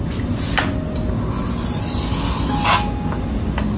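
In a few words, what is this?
whetstone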